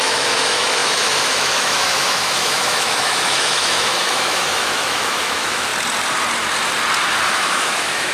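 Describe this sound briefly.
Diesel engines and tyre noise of a line of tractors, New Hollands and John Deeres among them, driving past one after another on a road. The sound is continuous and swells a little as the nearer tractors go by.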